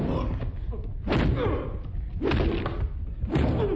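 Heavy thuds repeating about once a second, each trailed by a short falling sound, heard on the recording of a death metal album track.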